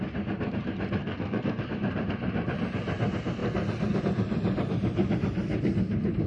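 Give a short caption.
Steam locomotive chuffing as it hauls a passenger train, growing steadily louder as it approaches.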